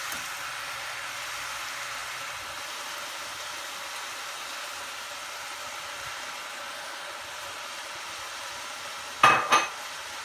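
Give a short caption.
Chopped bok choy and collard greens sizzling in olive oil in a pan on low heat, a steady hiss.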